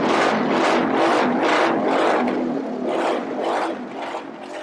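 Newly built four-stroke prototype kart engine running on its first start, swelling and easing in a regular pulse about twice a second. It runs with no strange noises, as its builder judges it, and dies away near the end.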